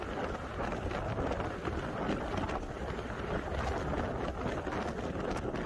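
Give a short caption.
Steady wind rush over the microphone of a moving motorcycle, with engine and road noise underneath.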